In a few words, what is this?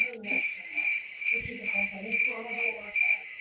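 cricket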